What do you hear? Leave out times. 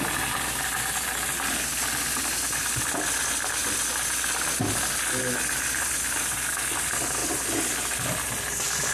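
Breaded chicken wings frying in hot oil in a pan: a steady sizzle, broken by a few sharp knocks.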